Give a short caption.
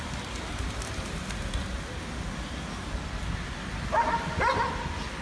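A dog barking.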